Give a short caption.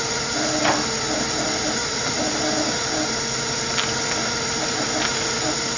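Steady hiss of CO2 gas venting while a multi-layer sample bag is pressed empty to purge it, with a few faint clicks from handling the bag.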